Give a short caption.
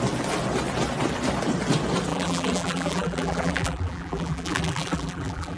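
Ferrets running and scrabbling through a clear, ribbed plastic hose: a rapid, dense clicking and rattling of claws on the corrugated plastic.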